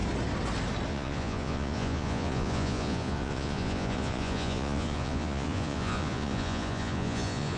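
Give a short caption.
Freight train's boxcars rolling past close by: steady noise of steel wheels running on the rails, with no engine or horn standing out.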